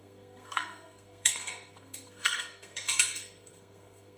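Kitchen utensils and dishware clinking and knocking: about six separate sharp knocks, roughly one a second, the first the loudest.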